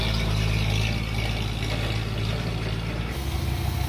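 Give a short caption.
Toyota forklift's engine running close by, its pitch rising and falling as it works.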